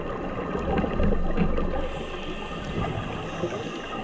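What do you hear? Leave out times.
Underwater sound picked up by a camera in its housing over a coral reef: a dense steady crackle over a low rumble.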